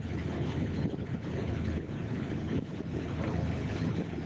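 Car driving slowly along a street: a steady low rumble of engine and road noise, with wind on the microphone.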